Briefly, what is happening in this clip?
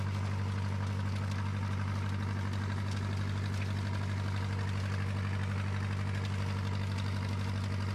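John Deere New Generation tractor engine running steadily under load while pulling a corn planter: an even, unchanging low engine hum.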